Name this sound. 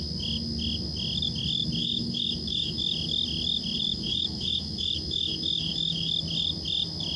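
insect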